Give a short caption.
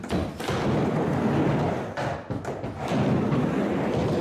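Skateboard wheels rolling over a wooden mini ramp as the rider carves back and forth.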